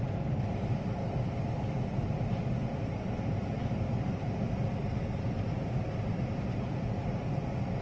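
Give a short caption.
Steady hum of a car idling with its air-conditioning fan blowing, heard from inside the cabin.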